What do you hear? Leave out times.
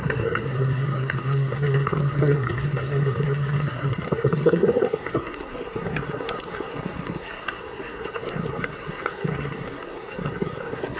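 Underwater ambience picked up by a camera in its housing: a low hum that fades in and out, with scattered faint clicks and crackles.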